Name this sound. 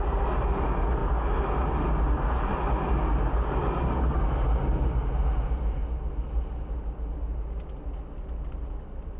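train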